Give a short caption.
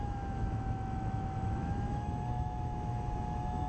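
Electric motor and propeller of an E-flite Apprentice S 15e RC trainer plane whining in flight, heard from under the fuselage with wind rushing over the microphone.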